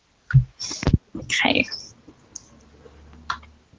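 A few faint clicks and knocks close to the microphone at a computer desk. The loudest is a sharp click about a second in, followed by a short breathy rustle and a last small tick near the end.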